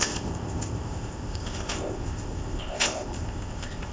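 Light plastic clicks and taps as a bundle of power-supply cables and their connectors is handled inside a desktop computer case. A few sharp clicks, the loudest about three seconds in.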